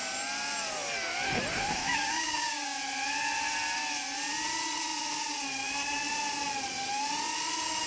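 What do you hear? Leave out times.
Emax Tinyhawk 2 micro FPV drone's brushless motors whining, the pitch swinging up and down with the throttle.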